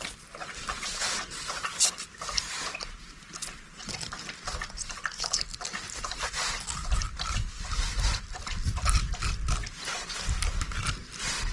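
Small knife slitting open a cutthroat trout's belly on a steel table: soft, wet, irregular scraping and clicking as the blade works along the belly. A low rumble joins in from about four seconds in.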